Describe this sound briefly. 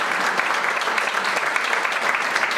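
Audience applauding: dense, even clapping that holds steady throughout.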